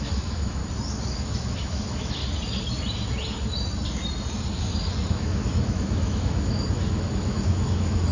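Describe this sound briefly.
Outdoor ambience of birds chirping over a steady low rumble.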